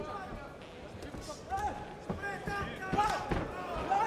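Dull thumps of gloved punches landing in a boxing exchange, several in the second half, over shouting voices in the hall.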